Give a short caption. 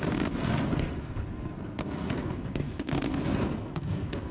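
Aerial fireworks display: a dense, unbroken barrage of shell bursts and crackling.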